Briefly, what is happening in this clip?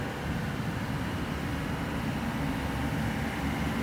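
Isuzu road sweeping truck with a 120 hp turbo engine running with its sweeping gear working: a loud, steady mechanical noise.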